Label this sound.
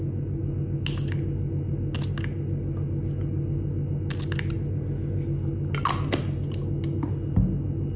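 pump dispenser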